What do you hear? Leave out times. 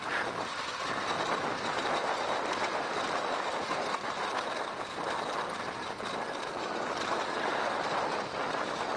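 Wind rushing over a helmet-mounted microphone, with tyre and trail noise from a Sur-Ron Light Bee electric dirt bike descending a steep dirt trail at around 25 mph.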